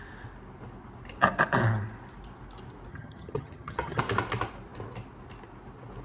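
Clicks and light rattles of small plastic and metal parts as a Boya BY-MM1 shotgun microphone in its red shock mount is handled and screwed onto a mount by its knurled wheel. The clicks come in groups, the loudest about a second in, another round about three and a half seconds in, and a few near the end.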